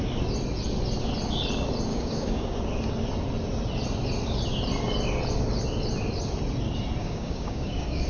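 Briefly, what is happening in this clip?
High-pitched chirping in short, rapid trains that come again and again, over a steady low background hum.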